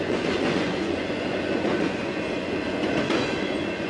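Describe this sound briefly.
Double-stack intermodal container train rolling past at speed.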